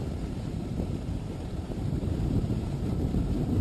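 Wind buffeting the microphone, a steady low rumble.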